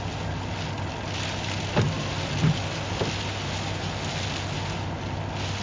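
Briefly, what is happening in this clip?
Inside a moving car: a steady engine and road hum.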